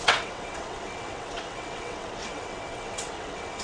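A single sharp click about a third of a second in, then a few faint ticks, over quiet room noise with a faint thin high tone that comes and goes.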